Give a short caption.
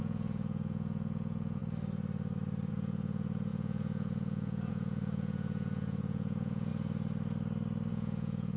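An engine running steadily at a constant speed.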